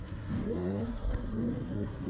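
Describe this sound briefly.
Motocross bike engine revving hard, its pitch climbing and falling back over and over as the rider works the throttle.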